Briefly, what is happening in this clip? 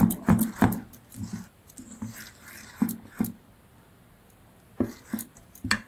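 Metal spoon stirring a thick semolina batter in a stainless steel bowl.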